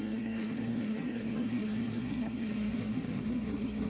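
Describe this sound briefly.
Multirotor drone's electric motors and propellers, heard from the camera on board: a loud, steady hum with a high whine, holding one pitch throughout.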